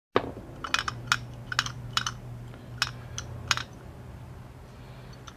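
Light metallic clicks and taps as a small screwdriver drives the float-pin retaining screw on an S&S carburetor and the carburetor body is handled on the bench. The clicks come in an irregular string and thin out after about four seconds, over a faint low hum.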